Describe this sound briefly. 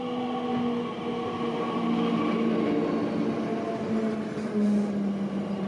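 Bombardier Talent 2 electric multiple unit (DB class 442) running into the platform and braking.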